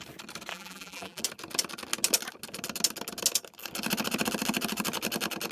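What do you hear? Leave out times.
Ratchet clicking as the nut on a hand-operated rivnut setting tool is wound up to compress a rivnut.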